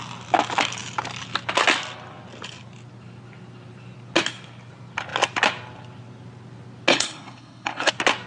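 Spring-powered airsoft gun shooting: a sharp snap every two to three seconds, with lighter clacks in between as it is cocked or the BBs strike the targets.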